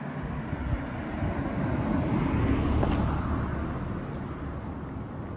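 A car passing by, its tyre and engine noise swelling to a peak about two and a half seconds in and then fading away.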